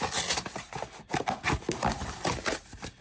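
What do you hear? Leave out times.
Cardboard shipping box being handled and opened.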